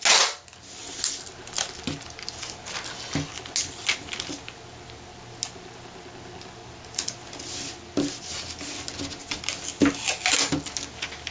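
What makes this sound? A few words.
adhesive tape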